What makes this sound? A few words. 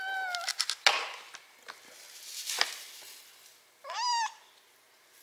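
kitten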